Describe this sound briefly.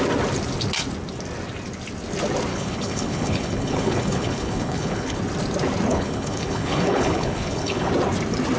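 River water running steadily.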